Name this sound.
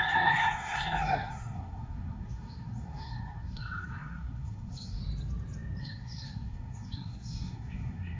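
white-eye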